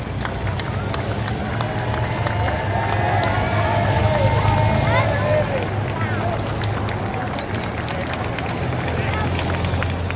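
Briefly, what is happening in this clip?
Roadside crowd.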